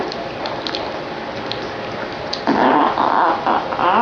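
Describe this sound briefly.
Small puppy on its back whining and grumbling while its belly is rubbed: three short bouts of sliding calls.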